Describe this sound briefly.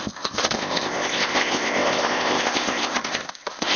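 Bison eating feed pellets right at the microphone.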